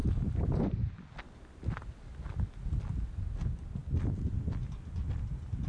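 Wind buffeting the microphone of a camera on a moving motorcycle, in uneven low gusts.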